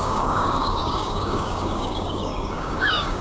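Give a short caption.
Outdoor ambience.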